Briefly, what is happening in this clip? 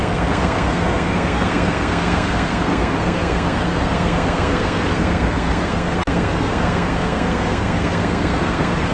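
Steady rush of wind and sea wash heard from the deck of a moving ferry, with a low, steady hum from the ship underneath.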